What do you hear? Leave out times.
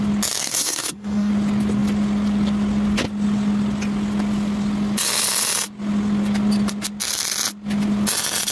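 Wire-feed (MIG) welder laying short beads on steel tubing.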